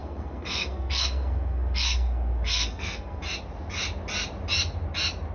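Parrots squawking: a string of short, harsh calls, roughly two a second.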